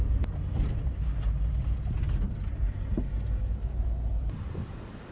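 Steady low rumble of a car driving at road speed, heard from inside the cabin. It cuts off suddenly near the end.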